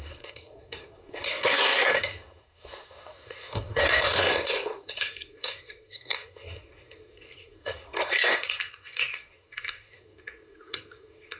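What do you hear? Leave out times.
Hard plastic Playmobil toy pieces being handled, clicked together and scraped across a laminate floor, in irregular bursts of clicks and rustling with short pauses between them.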